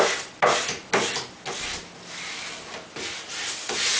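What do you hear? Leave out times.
Vinyl wrap being rubbed and smoothed down onto a wooden cornhole board with back-and-forth strokes.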